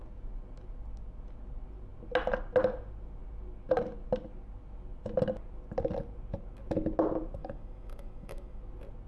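Light knocks and clinks of kitchen items being handled: about a dozen irregular strikes, some with a short ringing tail, over a steady low hum.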